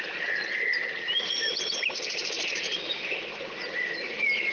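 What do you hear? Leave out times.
Several songbirds singing.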